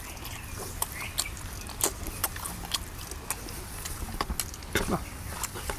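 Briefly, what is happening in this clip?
Close-up sounds of a man eating chicken curry and rice by hand: wet chewing and smacking, with many short clicks scattered throughout.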